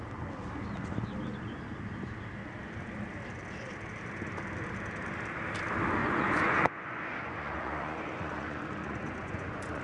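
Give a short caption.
Outdoor ambience: a steady background rush.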